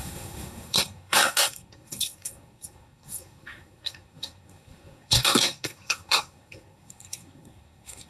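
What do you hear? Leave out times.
Steam hissing out of a pressure cooker's vent as the whistle weight is held up with a spoon, letting out the pressure left after the first whistle.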